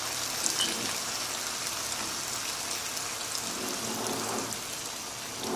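Chicken and potato curry simmering in a pan, a steady hiss like light rain. Coconut milk is poured into it in the second half. A brief humming sound rises near the end.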